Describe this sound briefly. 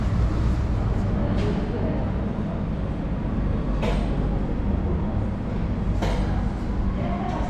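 Buffet restaurant hubbub.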